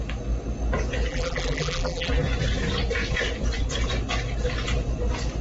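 Small whisk stirring flour into hot oil in a pot to start a roux, heard as faint, irregular clicks and scrapes of the whisk against the pot.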